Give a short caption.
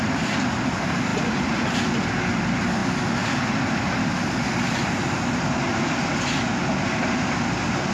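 JCB 3DX backhoe loader's diesel engine running steadily under load as the backhoe arm digs soil, with a few faint knocks now and then.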